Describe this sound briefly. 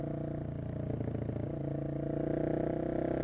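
Husqvarna 701 SM's single-cylinder engine through an Arrow exhaust with the catalyst removed and the dB killer fitted, accelerating hard. The revs rise and drop back at each gear change, several times over.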